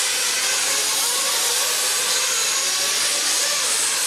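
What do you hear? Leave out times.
Several radio-controlled off-road racing cars running on a dirt track together, their motors whining and rising and falling in pitch as they accelerate and brake, over a steady hiss.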